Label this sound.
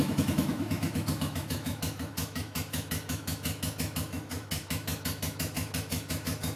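motorcycle engine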